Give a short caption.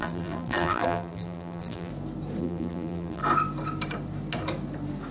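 Clinks and knocks of a stamped-steel router edge guide being handled and fitted against a trim router's base, with the motor off.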